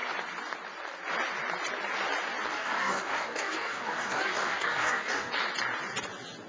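Audience applauding: a steady wash of many hands clapping that dies away near the end.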